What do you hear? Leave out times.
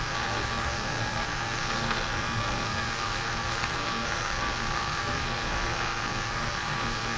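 Steady hiss of a recording's background noise with a faint steady tone running through it.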